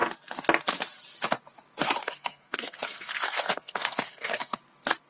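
Plastic shrink wrap crinkling and tearing off a sealed card box, then the cardboard box opened and the foil card packs rustling as they are pulled out, with a sharp tap near the end.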